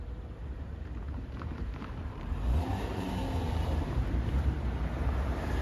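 Cars pulling away and driving past across a railway level crossing, engines and tyres getting louder from about two seconds in as the nearest car accelerates by.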